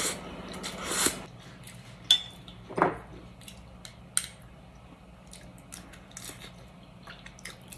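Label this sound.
eating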